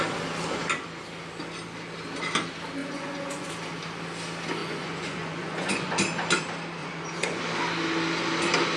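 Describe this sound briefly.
Construction-site noise: a steady machine hum under scattered hammer blows and knocks.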